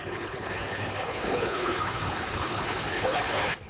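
Steady outdoor background noise with a low, even hum, with faint voices in it; it cuts off suddenly near the end.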